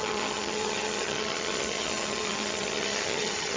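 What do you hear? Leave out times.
Bosch 4100XC-10 10-inch table saw with a Milwaukee blade ripping a red oak board: the motor runs at a steady whine under a constant cutting noise as the board feeds through.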